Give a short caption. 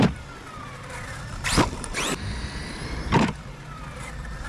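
Tekno MT410 electric RC monster truck driving hard on dirt, its brushless motor whining and revving up and down in sweeps.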